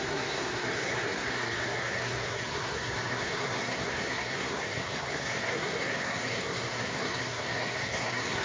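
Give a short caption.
Radio-controlled truck's drive running with a whine that shifts in pitch as it crawls, over a steady rush of running water.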